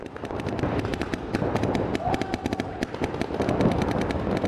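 Many paintball markers firing at once, a dense, irregular rattle of sharp pops that fades in over the first second and then keeps up rapidly.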